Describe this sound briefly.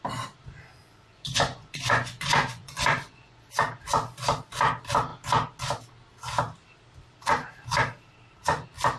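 Kitchen knife chopping an onion on a wooden cutting board.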